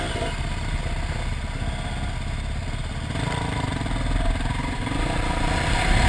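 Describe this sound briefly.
Dirt bike engine running under the rider on a trail ride, heard from a helmet-mounted camera, its level rising and falling with the throttle.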